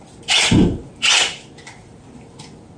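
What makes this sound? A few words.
screw gun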